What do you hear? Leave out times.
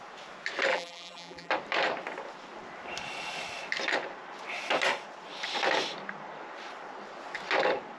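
Pliers and hand tools handled and set down on a wooden table during rope work on a chainsaw recoil starter.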